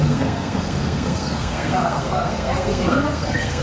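Indistinct, distant voices murmuring over a steady low rumble of background noise.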